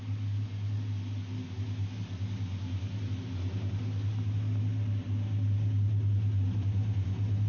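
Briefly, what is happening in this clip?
A 6.0-litre LS V8, swapped into a dually pickup in place of its original 350, running at a steady idle through its exhaust.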